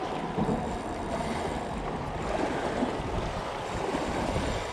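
Wind buffeting the microphone over choppy open water: a steady rushing noise with waves lapping.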